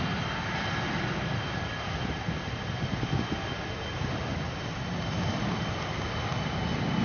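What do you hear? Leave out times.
Bombardier CRJ-900's twin rear-mounted General Electric CF34 turbofans spooling up to takeoff power.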